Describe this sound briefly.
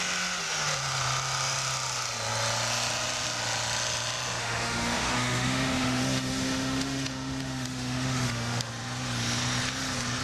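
Lada Niva's four-cylinder engine held at high revs as its wheels spin in deep snow.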